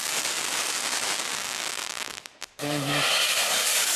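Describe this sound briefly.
Röder Ultra Edition "Time Rain" comet-shower battery firing.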